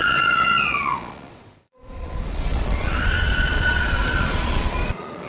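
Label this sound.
vehicle squeal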